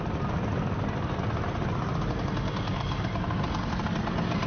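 Motor scooter engines running with a steady, dense low rumble.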